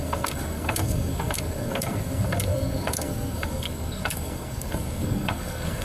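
Light, separate clicks about twice a second from a Dana 44 rear differential as the wheel is rocked back and forth. The loose spider gears knock at each change of direction, which the owner thinks is a shot bearing on the spider-gear pin.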